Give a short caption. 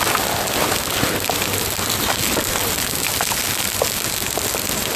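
Sausages, black pudding, haggis and lorne sausage frying in oil on a cooking stone heated over a campfire: a steady sizzling hiss with many small pops and crackles.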